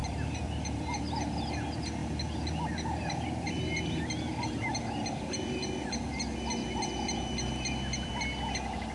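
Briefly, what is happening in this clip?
Morning chorus of many wild birds calling at once: lower calls overlapping constantly under higher chirps and trills.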